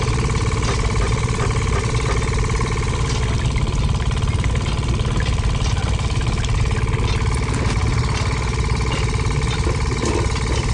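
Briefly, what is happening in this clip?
Small diesel-style engine running steadily, with a low rumble and a steady whine, driving a miniature belt-driven sugarcane juicer.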